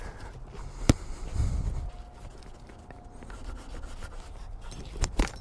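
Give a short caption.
Scraping and rubbing right against a helmet-mounted microphone.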